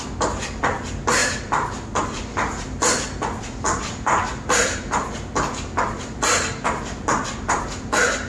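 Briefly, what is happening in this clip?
Sneakers landing again and again on a yoga mat over a hard floor as someone does jumping jacks.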